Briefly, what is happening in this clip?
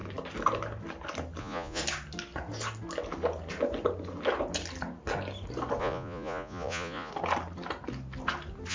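Close-up wet eating sounds: chewing and mouth smacking on sticky, sauce-glazed food, a rapid run of short squelching clicks.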